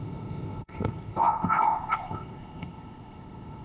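A dog barking: a short run of barks about one and a half seconds in.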